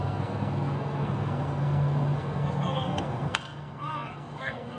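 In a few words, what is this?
catcher's mitt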